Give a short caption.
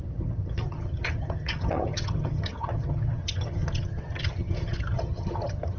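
Close-miked eating sounds: a person chewing rice and curry with wet mouth smacks and clicks, along with fingers squishing and mixing rice and curry on a steel plate.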